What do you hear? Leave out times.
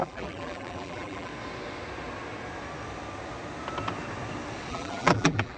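A few clicks.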